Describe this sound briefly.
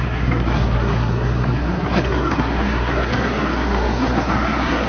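Komatsu D20A bulldozer's diesel engine running steadily, with a few short, faint higher whines over it.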